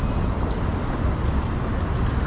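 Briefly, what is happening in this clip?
Steady low rumble of wind on the microphone and tyre noise from a moving Segway Ninebot Max electric scooter.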